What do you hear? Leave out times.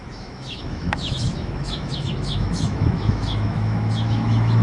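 Sparrows chirping continuously.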